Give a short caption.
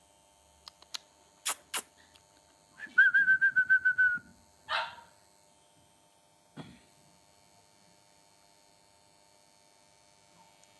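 Lhasa Apso dog at play: a few sharp clicks.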